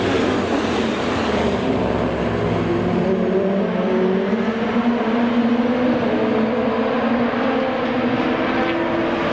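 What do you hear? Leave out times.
Several DTM touring cars' 2.0-litre turbocharged four-cylinder engines at racing speed, with two cars passing close together. Their overlapping engine notes keep rising and falling as they accelerate and lift.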